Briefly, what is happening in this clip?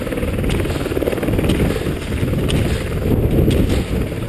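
Wind buffeting the microphone of a cross-country skier's body-worn camera, over the scrape of skis gliding on groomed snow.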